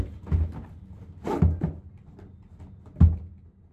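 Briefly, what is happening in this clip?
Unboxing handling noise.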